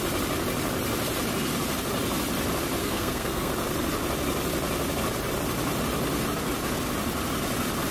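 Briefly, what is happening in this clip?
Steady rush of wind and wheel-on-rail running noise from a moving passenger train, heard from an open door or window.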